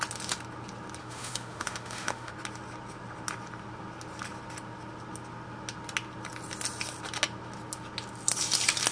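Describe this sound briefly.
Paper wrapper of a Band-Aid adhesive bandage crinkled and torn open by fingers: many small crinkles and clicks.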